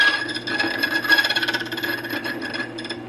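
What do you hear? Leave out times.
Borkey key-duplicating machine's cutter milling a brass key blank.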